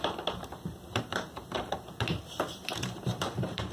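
Quick irregular clicks and taps of hands handling the plastic front bezel and wiring of an opened original Xbox console, with one sharper click near the end.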